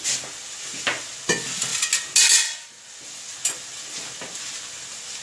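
Stainless-steel kitchen containers and lids clinking and clattering as they are handled, in a run of separate knocks with the loudest clatter about two seconds in.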